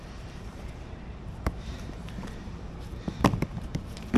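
Heavy load-bank cables being handled, their connectors knocking sharply on a hard surface: once about one and a half seconds in, a quick cluster of knocks around three and a half seconds, and another near the end, over a steady low hum.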